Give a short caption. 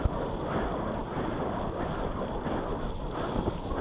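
Mountain bike ridden at tempo along a muddy trail: a steady, loud roar of wind buffeting the on-bike microphone mixed with tyre and drivetrain rumble.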